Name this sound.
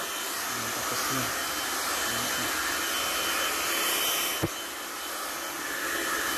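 hair dryer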